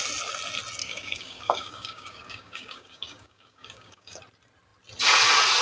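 Hot tempering of mustard seeds, dried red chillies and curry leaves in oil sizzling as it goes into sambar in a pressure cooker and is stirred with a steel ladle. The sizzle fades, a few ladle clicks follow, then a sudden loud burst of sizzling and splashing breaks out about five seconds in.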